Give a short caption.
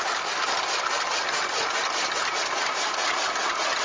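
Toka chaff cutter running steadily, its flywheel-driven blades chopping green fodder stalks into chaff with a fast, even clatter.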